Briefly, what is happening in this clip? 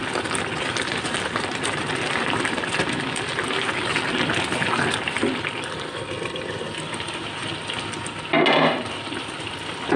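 A pan of grated carrots and rice simmering, bubbling steadily.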